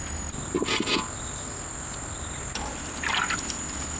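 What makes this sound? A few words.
wok stirring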